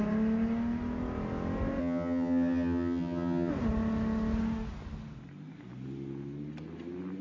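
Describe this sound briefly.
2015 Ford Mustang's 3.7-litre V6 through a Roush axle-back exhaust and X-pipe, heard from inside the cabin as the car accelerates. The engine note climbs steadily, drops sharply at each upshift, and climbs again, over several pulls through the gears.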